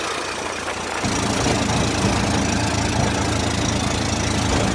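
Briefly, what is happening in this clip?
Motor tricycle (keke) engine running while riding.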